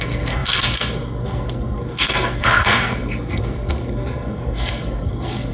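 Short clicks and clatter of small plastic parts and a screwdriver being handled and set down while a plastic night-light housing is taken apart. The loudest are two sharp clacks about two to three seconds in, with fainter rustles later.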